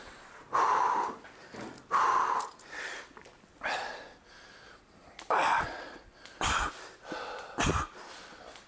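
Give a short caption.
A man's loud, forceful breathing under heavy effort.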